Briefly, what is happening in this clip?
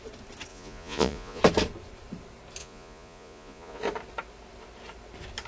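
A handful of separate knocks, clunks and scrapes as a metal radio chassis is handled and fitted into its wooden cabinet.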